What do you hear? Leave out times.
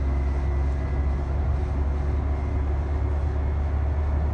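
ADL Trident double-decker bus's diesel engine and drivetrain under way, heard from the upper deck.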